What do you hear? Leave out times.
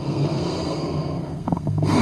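A woman's breathing picked up close on a clip-on wireless mic while she holds a seated forward fold: two audible breaths.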